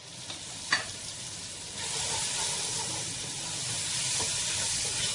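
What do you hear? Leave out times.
Chopped onions, tomatoes and freshly added ground spices sizzling in hot oil in a nonstick pot while a spatula stirs them.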